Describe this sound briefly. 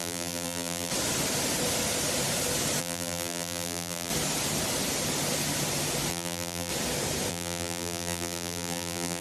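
Maize milling plant machinery running: a loud, steady, dense mechanical noise with a steady hum underneath.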